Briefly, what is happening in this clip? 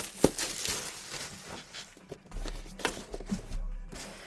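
Packaging being torn open and crinkled by hand.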